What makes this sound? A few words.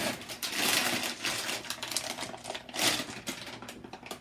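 plastic bag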